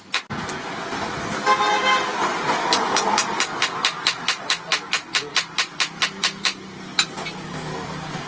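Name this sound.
hammer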